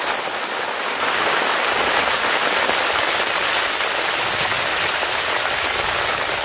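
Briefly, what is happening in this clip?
Raw cut potatoes deep-frying in hot oil in a cast-iron Dutch oven.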